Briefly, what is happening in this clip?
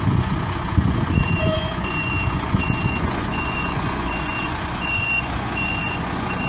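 A 1996 Ford F8000 bucket truck's Cummins ISC 8.3-litre inline-six turbo diesel is running.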